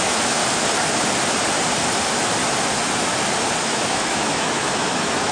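Muddy floodwater surging and churning below a lake's surplus weir: a loud, steady rush of white water.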